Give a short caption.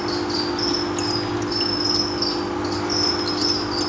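A cricket chirping continuously in short, evenly repeated high-pitched pulses, over a low steady hum.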